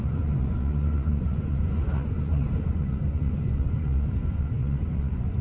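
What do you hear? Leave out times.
Cabin noise inside a Kintetsu 80000 series 'Hinotori' limited-express train running at speed.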